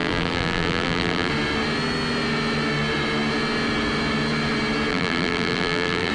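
Small quadcopter drone's motors and propellers whining loudly and steadily as it lifts off from the grass, heard close up through the drone's own camera microphone.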